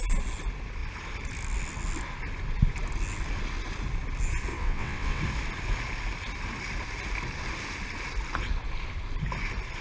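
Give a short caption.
Water rushing and splashing along the hull of a Laser sailing dinghy moving through choppy water, with wind buffeting the microphone as a steady low rumble. The level rises and falls with the waves, with a few brief hissy splashes of spray.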